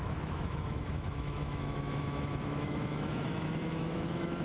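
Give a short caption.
Two-stroke racing kart engine at speed, heard from onboard.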